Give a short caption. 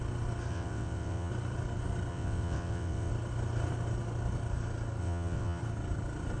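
Royal Enfield Himalayan's single-cylinder engine running under load as the bike is ridden through loose sand.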